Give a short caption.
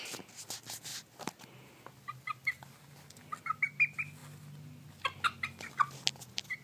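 Pet chicken clucking in short runs of quick notes, again and again.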